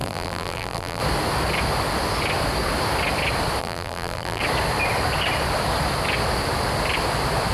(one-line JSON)
{"title": "Shuishang Ln., Puli Township, Nantou County - Beside streams", "date": "2015-09-03 06:26:00", "description": "Beside streams, Insect sounds, Birds singing, Chicken sounds\nZoom H2n MS+XY", "latitude": "23.94", "longitude": "120.92", "altitude": "474", "timezone": "Asia/Taipei"}